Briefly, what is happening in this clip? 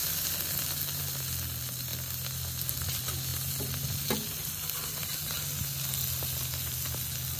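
Birria tacos frying on a steel flat-top griddle.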